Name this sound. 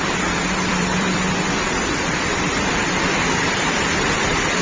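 rain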